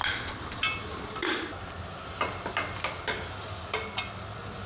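Sliced onions sizzling softly in melted butter in a stainless steel pot while a wooden spoon stirs them, with a scattering of sharp knocks and scrapes of the spoon against the pot, the loudest about one and a half seconds in.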